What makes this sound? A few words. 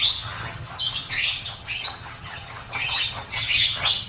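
lovebird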